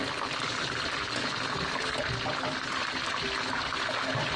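A pot of soto broth bubbling at a steady boil, with a metal ladle stirring through it and small clicks against the pot.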